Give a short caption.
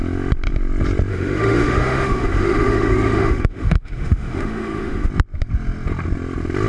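125cc Stomp pit bike's single-cylinder four-stroke engine, breathing through a big Keihin race carb and big-bore exhaust, revving up and dropping back over and over as the bike is ridden hard. Sharp knocks and clatter come from the bike jolting over the track.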